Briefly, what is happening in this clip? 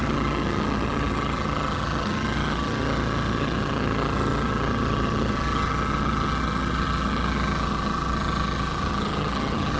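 Steady running of airport ramp machinery: a constant high whine over a low engine hum.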